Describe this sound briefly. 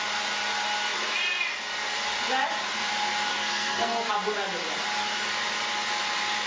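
Handheld hair dryer blowing steadily as it dries a wet cat's fur.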